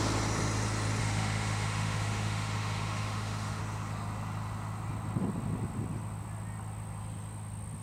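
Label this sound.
horse hooves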